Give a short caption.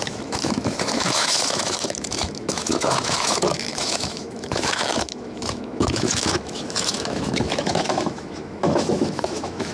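Plastic shrink wrap being torn off boxes of baseball cards, and foil card packs crinkling as they are handled and stacked: a busy run of crinkles and rips with short pauses.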